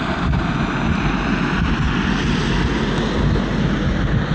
Soundscapes > Urban
Car passing by 19
car, city, driving, tyres